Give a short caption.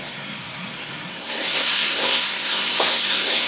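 Prawns and spice paste frying in a wok, sizzling, with a metal spatula stirring and scraping against the pan in repeated strokes.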